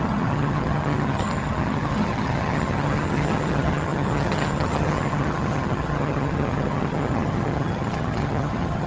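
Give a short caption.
Urban road traffic heard from a moving bicycle.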